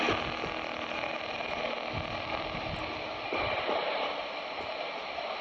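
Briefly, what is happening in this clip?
Jet engines of a twin-engine wide-body airliner running as it rolls along the runway.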